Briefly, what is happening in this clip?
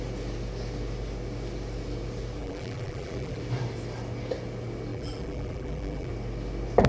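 Shredded cabbage filling being tossed by hand in a large metal pot: soft rustling with a few sharp knocks and clinks of the pot.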